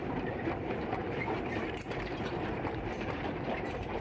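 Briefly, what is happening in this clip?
A long train of loaded sugarcane wagons rolling past close by on 762 mm narrow-gauge track, with a steady clatter of steel wheels and running gear and many small knocks.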